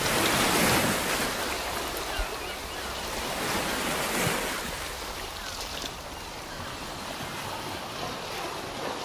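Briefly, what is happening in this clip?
Ocean surf.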